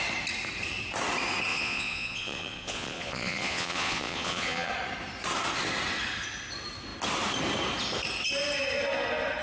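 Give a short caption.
Badminton rally.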